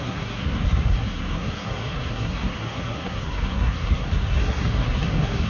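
Wind buffeting the microphone in irregular low gusts over a steady rushing noise.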